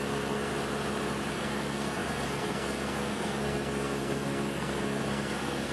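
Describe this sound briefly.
Cabin sound of a Cessna 172 SkyHawk II in cruise: the four-cylinder piston engine and propeller drone steadily under a rush of wind noise.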